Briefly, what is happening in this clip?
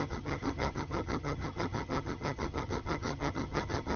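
Breath of fire: rapid, even, forceful breathing through the nose, faint and kept up without a break.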